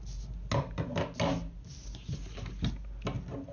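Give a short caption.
Scissors snipping now and then, trimming stickers that hang over the edge of a planner page, amid paper and sticker-sheet rustling.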